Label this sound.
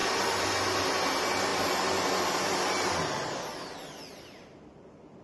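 electric drill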